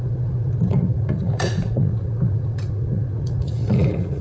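A few sharp clicks and light clacks from a hand impulse heat sealer as its pressed-down sealing arm is let go and lifted and the freshly sealed vinyl balloon is handled, the loudest clack near the end. A low steady hum runs underneath.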